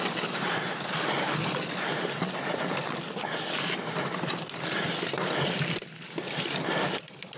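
2019 Giant Stance 2 mountain bike rolling over a loose, sandy dirt singletrack: a steady rush of tyre noise with a few sharp clicks and rattles from the bike, and a quick run of clicks near the end.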